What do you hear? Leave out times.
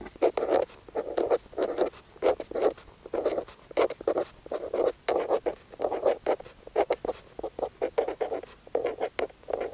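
Pen nib scratching across paper in continuous handwriting strokes.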